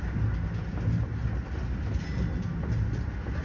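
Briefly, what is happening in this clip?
Keio Line electric commuter train running on rails, heard from inside the train: a steady low rumble of wheels on track with irregular clacks as the wheels cross rail joints and points.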